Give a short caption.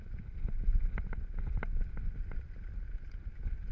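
Mountain bike rolling over a rough dirt and gravel track: a constant wind rumble on the microphone with frequent, irregular sharp rattles and knocks as the bike jolts over bumps.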